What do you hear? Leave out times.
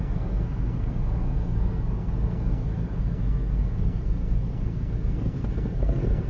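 Steady low rumble inside a stationary car with its engine idling.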